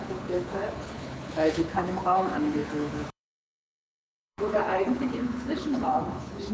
Ellerholzbrücken - Gegenort
Agentin 006, Agentur für Identität; Erster Versuch.
Hamburg, Germany, October 2009